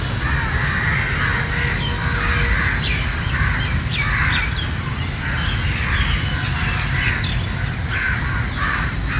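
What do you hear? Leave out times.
House crows cawing, many short calls overlapping almost without a break, over a steady low rumble of background noise.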